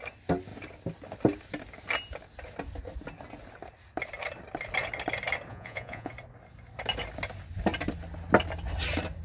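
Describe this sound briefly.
Metal dishes and trays clinking, knocking and scraping as they are hand-scrubbed and set down in a plastic washing basin, in irregular clinks throughout.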